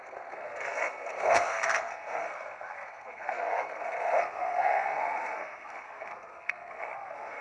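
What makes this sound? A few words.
dirt bike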